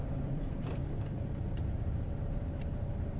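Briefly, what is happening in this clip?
Volvo truck's engine running steadily with road noise, heard from inside the cab, with a few scattered light clicks.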